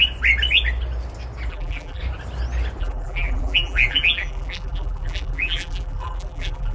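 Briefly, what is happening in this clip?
Red-whiskered bulbul singing.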